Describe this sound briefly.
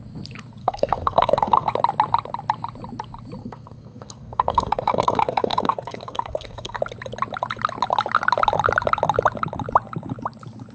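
Wet ASMR mouth sounds made close to the microphone through a cupped hand.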